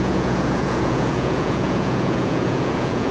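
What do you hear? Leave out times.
Passenger train, the KA Sancaka Pagi, rolling slowly past on the adjacent track: a steady loud rumble with a low steady hum.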